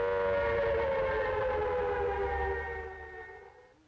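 Air-raid siren sounding a steady chord-like wail that slowly sinks in pitch and fades away near the end.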